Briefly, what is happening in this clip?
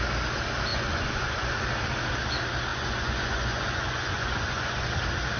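Steady outdoor background noise: a low rumble under an even hiss.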